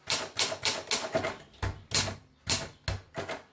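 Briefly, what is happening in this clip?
Olympia SM3 manual portable typewriter being typed on: rapid key strikes clacking against the platen in bursts, with short pauses between runs of typing.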